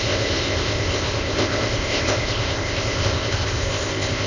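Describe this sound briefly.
Steady low background hum, unchanged throughout.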